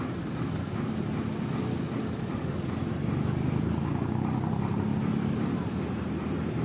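Steady street traffic noise: vehicle engines running with a low hum.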